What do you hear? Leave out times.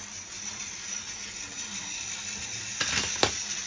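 Battery-powered Thomas & Friends toy train running, its small motor and gears whirring steadily.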